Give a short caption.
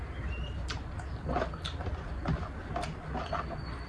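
Close-miked eating sounds: chewing and sucking on spiced chicken feet and heads, with irregular wet mouth clicks and small crunches, over a steady low hum.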